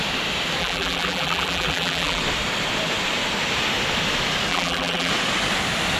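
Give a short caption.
Waterfall rushing.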